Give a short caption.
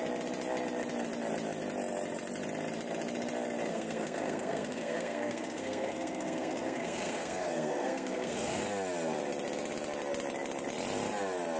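Small two-stroke chainsaw engine pull-started: a couple of short bursts.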